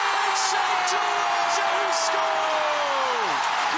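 Stadium crowd cheering a goal, under a commentator's long drawn-out shout held on one pitch that drops away near the end.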